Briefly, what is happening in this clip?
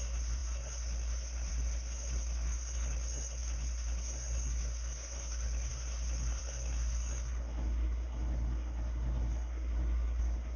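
Air hissing out of a lawn tractor's rear tire valve as the tire is let down toward 10 psi.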